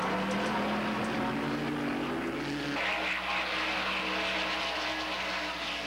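Ford Mustang racing cars' V8 engines running at speed on a track, the engine note rising slightly over the first few seconds. About halfway through it cuts suddenly to a different, steadier engine note.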